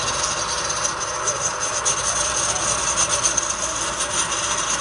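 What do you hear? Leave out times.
Wood lathe turning a block of pale wood while a hand-held gouge cuts it, peeling off long shavings with a steady scraping hiss over the even hum of the lathe.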